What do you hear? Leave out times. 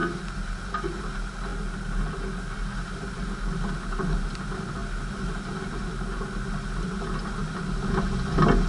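Land Rover off-roader driving slowly along a muddy track, its engine running with a steady low rumble.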